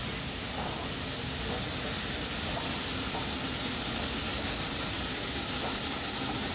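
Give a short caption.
Steam locomotive drawing slowly into a station, its steam hissing and growing steadily louder as it comes closer and passes below.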